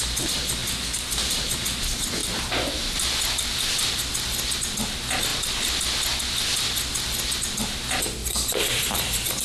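Grooming scissors and thinning shears snipping through a dog's fur: a quick, irregular run of short, crisp snips.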